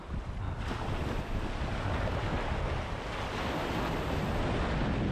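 Small surf waves breaking and washing up the sand, with wind buffeting the microphone as a steady low rumble.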